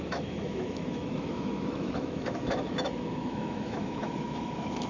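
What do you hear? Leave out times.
Hydraulic excavator's diesel engine running steadily at close range.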